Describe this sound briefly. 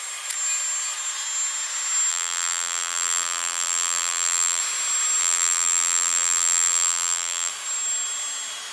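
Loud, steady machine noise from work going on behind the layout.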